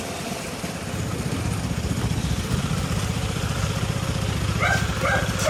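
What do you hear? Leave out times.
Small motorcycle engine running at low speed.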